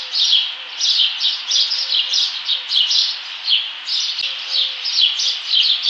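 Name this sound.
bird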